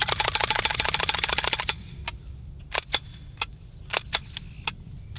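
Rapid rattling clicks for about two seconds, then sharp clicks, singly and in quick pairs, from a SAR9 X 9mm pistol being handled and its action worked after a rinse in water to clear out mud.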